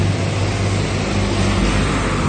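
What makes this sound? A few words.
vehicle engine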